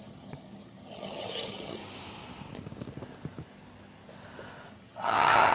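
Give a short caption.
A woman breathing deeply and audibly while moving through a slow yoga stretch.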